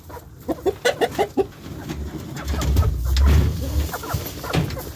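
Chickens clucking, with a quick run of short clucks about a second in. Near the middle comes a low rumble, the loudest sound here.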